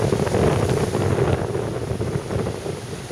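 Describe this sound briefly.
Surf breaking and washing up on a sandy beach, rising and falling in level, with wind buffeting the microphone.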